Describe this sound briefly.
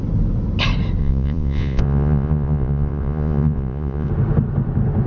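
Steady low rumble of road and engine noise inside a car's cabin while driving at motorway speed.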